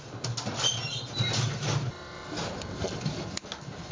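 Hydraulic cattle squeeze chute being worked: a low steady hum from its hydraulics for about the first two seconds, with several metal clanks and a squeak of steel gates moving.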